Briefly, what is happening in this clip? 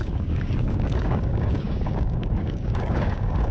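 Roar of a 45 km/h monsoon wind buffeting the microphone of a kayak at sea, a loud steady rush heaviest in the low end, with heavy rain and choppy waves pattering and slapping through it.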